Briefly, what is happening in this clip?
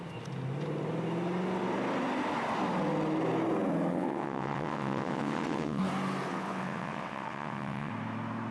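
Ferrari 458's 4.5-litre V8 accelerating hard.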